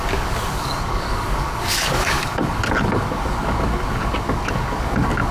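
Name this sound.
light fitting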